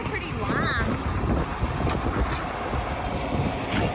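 Low running rumble of a moving farm ride train, with wind buffeting the microphone. A brief voice sound comes about a second in.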